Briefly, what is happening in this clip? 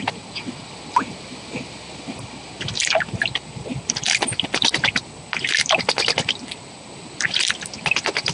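Male Eurasian blackbird bathing in shallow water, beating its wings and flicking water over itself.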